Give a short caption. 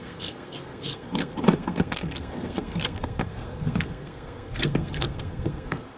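Disturbed honeybees buzzing while a hive tool scrapes and knocks old comb out of the wooden box.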